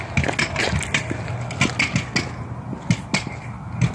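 Kick scooter and footsteps on a concrete sidewalk: sharp, irregular clicks and taps, a few a second, growing fainter toward the end.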